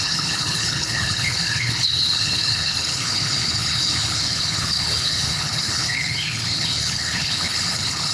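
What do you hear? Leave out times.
Steady rush of a waterfall.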